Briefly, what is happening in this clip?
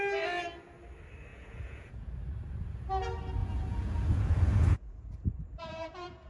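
A montage of short clips of electric trains passing at speed, sounding short two-tone horn blasts over the loud rush of their passing, with abrupt cuts between clips. One of the trains is an Avanti West Coast Pendolino.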